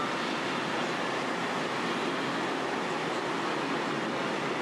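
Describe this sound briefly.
Freight train of flat wagons loaded with steel slabs running past, a steady, unbroken noise of steel wheels on rails.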